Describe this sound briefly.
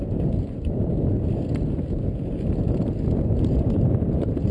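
Mountain bike ridden fast down a rough dirt trail, heard from a chest-mounted camera: a loud, continuous low rumble of tyres on dirt and wind on the microphone, with scattered knocks and rattles from the bike over bumps.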